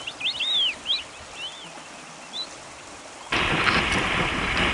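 Brown bear charging and splashing through shallow stream water while fishing: a loud rush of splashing that starts suddenly about three and a half seconds in. A few faint, high, short chirps come before it.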